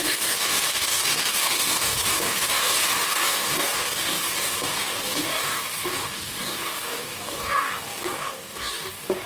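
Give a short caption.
Tomato paste sizzling hard in hot oil the moment it goes into the pot.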